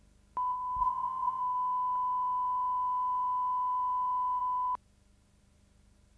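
Steady 1 kHz line-up reference tone, the test tone that accompanies colour bars at the head of a video tape. It starts about half a second in, holds for about four and a half seconds, then cuts off suddenly, leaving a faint hum.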